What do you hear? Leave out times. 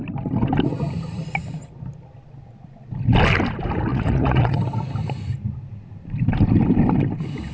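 Scuba diver breathing through a regulator underwater.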